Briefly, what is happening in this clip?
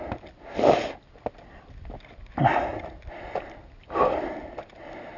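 Heavy breathing of a hiker climbing a steep, rocky trail.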